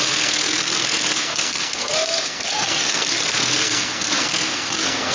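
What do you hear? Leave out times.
A motorcycle engine running and revving inside a wooden Wall of Death drum, the noise filling the drum, with crowd voices underneath.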